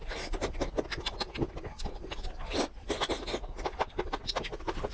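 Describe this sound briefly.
A person slurping noodles out of a soupy broth and chewing them, with rapid wet slurps and mouth clicks in quick succession.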